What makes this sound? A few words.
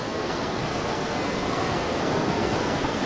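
running water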